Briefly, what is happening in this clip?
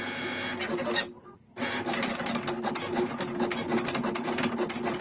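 Cricut Maker cutting machine cutting permanent vinyl with its fine-point blade: the motors whir and whine with a fast ticking as the carriage and mat move. It runs in three stretches with short pauses.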